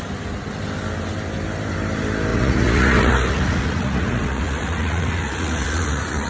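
A motor vehicle passing close by, loudest about three seconds in, its engine note dropping as it goes past, over a steady rumble of road traffic.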